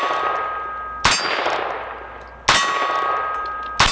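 Four .22 Magnum shots from a Heritage Rough Rider single-action revolver, a little over a second apart, each answered at once by the ringing of a steel silhouette target being hit, the ring fading before the next shot.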